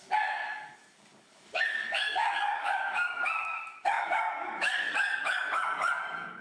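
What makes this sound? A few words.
dog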